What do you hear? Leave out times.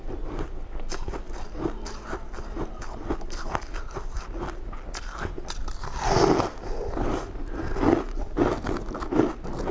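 Crunching and biting of chunks of frozen purple crushed ice, close to the microphone: a dense run of crisp crackles and cracks.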